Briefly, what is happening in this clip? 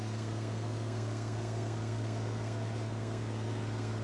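Gleaner combines running while harvesting.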